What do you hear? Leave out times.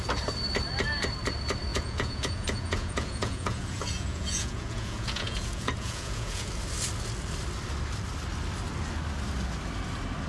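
Cleaver chopping meat at a street-food stall.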